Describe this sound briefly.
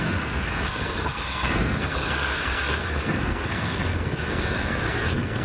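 Loud, steady rush of wind and a jump plane's propeller engine at the open door.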